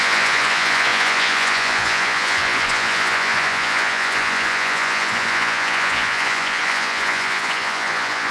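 Audience applauding, dense steady clapping from a seated crowd that eases off slightly near the end.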